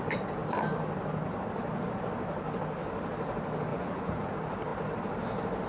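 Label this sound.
glass bowl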